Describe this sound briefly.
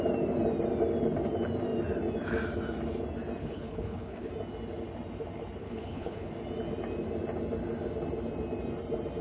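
Front-loading washing machine running.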